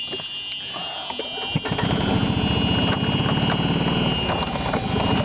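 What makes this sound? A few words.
golf cart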